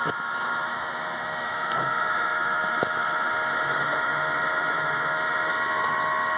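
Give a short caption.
Smoke machine's air pump running with a steady buzzing hum as it pushes smoke into the engine's intake to find vacuum leaks.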